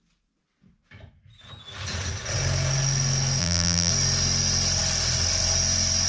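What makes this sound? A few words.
drill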